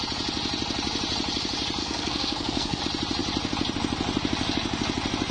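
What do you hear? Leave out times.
Belt-driven circular saw bench running and ripping a mahogany log lengthwise: a steady engine note under the hiss of the big toothed blade cutting through the wood.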